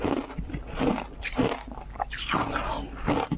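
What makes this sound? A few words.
ice chewing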